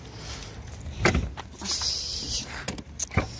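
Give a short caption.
Car boot lid being shut over bagged groceries: several knocks and thumps.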